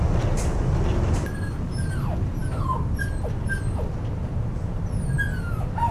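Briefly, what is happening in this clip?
Hurricane wind rumbling and roaring.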